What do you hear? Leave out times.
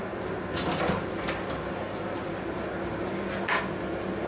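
Small roller wheels in metal brackets being handled and set down one at a time on a plywood board.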